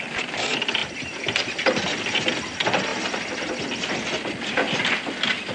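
Horse-drawn carriage moving off: hooves and wooden wheels make a continuous, irregular clatter of many sharp knocks.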